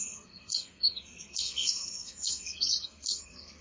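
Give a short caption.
Zitting cisticola calling.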